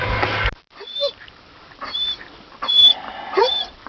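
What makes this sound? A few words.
dog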